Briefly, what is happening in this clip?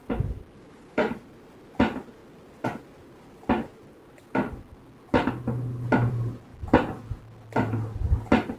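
A homemade foam-cup bell swung by hand on a pencil axle, its clapper knocking against the cup.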